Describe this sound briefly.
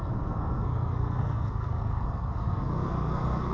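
Motorcycle engine running steadily under way, with road and traffic noise.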